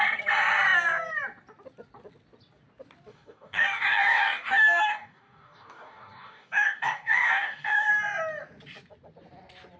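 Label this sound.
rooster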